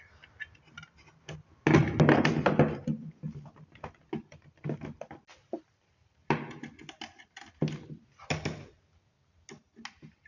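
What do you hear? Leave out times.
Irregular plastic clicks, knocks and scraping from a twin switched socket faceplate being pushed onto its surface-mounted plastic back box and screwed down, with short pauses between bursts.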